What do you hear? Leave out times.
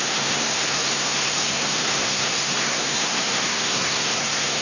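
Heavy rain and a torrent of muddy runoff water rushing down a narrow earthen channel, a loud, steady rushing noise.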